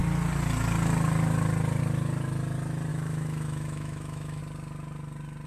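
A small engine running steadily, loudest about a second in and then slowly fading away over the next few seconds.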